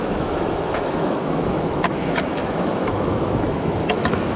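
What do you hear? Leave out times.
Steady rushing of a mountain river's white-water rapids, with irregular clicks and knocks of footsteps on loose rocks.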